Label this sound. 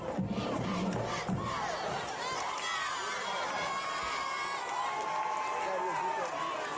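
crowd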